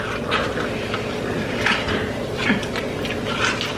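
Close-miked eating sounds: scattered wet smacks and soft crunches of people chewing McDonald's french fries.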